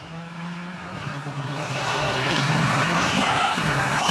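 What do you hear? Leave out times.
Rally cars being driven flat out on a narrow asphalt special stage, one after another. The engines rev high and drop back sharply at each gear change as the cars approach and pass close by.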